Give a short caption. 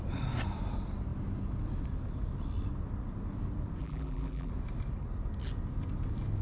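Wind rumbling on the microphone over the wash of sea waves against rocks.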